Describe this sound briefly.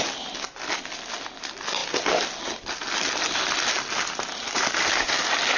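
Plastic courier mailer bag being pulled open and handled.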